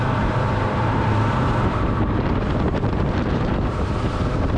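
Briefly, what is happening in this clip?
Twin 200 hp outboard motors running steadily at cruising speed, with a continuous low drone, under the rush of spray and wake off the hull and wind buffeting the microphone.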